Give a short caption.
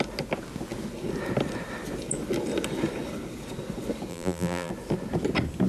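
Irregular metal clicks, knocks and scrapes of cable lugs being fitted onto battery terminals and their bolts tightened with a spanner.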